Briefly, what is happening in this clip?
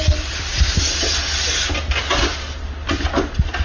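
Young children vocalising and babbling without clear words.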